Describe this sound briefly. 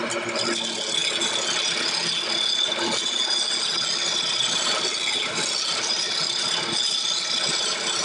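Wood lathe running steadily, spinning a square 4-by-4-inch gamari wood blank.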